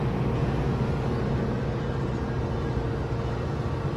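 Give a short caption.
Metra commuter train's stainless-steel bilevel cars passing at speed close by: a steady rumble and rush of wheels on rail, with a faint whine that rises and falls a few times.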